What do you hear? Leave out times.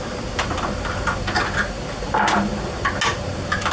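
Flathead screwdriver prying at the metal edge of an RV door frame to seat a lock striker: about ten irregular sharp metallic clicks and scrapes.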